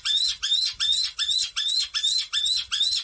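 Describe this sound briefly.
Black-headed caique screaming.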